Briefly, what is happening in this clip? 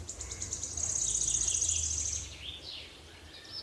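Birds singing.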